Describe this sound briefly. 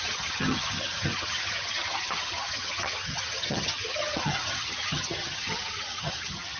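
Steady rushing of running water, with soft footsteps on a dirt path at a walking pace.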